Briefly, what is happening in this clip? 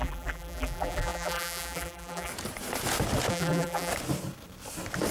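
Cardboard box parts and plastic-bagged packing being handled.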